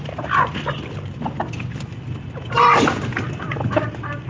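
Chickens clucking intermittently, with a louder, short call about two and a half seconds in.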